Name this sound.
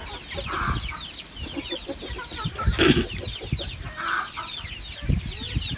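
chicken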